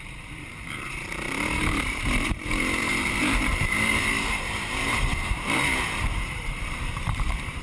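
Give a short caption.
Dirt bike engine being ridden hard, its pitch rising and falling again and again as the throttle opens and closes, with a few sharp knocks from the bike over bumps.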